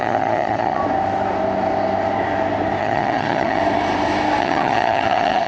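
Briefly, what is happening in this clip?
Interior running sound of a JR East E233 series 2000-subseries motor car at speed: a steady rumble of wheels on rail with a constant motor whine.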